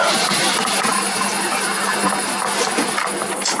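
Crickets chirping steadily in a high, continuous trill, with a brief rustle right at the start and a few faint scattered clicks.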